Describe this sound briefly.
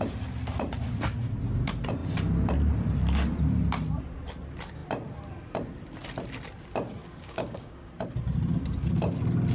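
Red onion grated on a metal box grater into a steel bowl, a fast run of rasping strokes, with knife taps on a wooden chopping board.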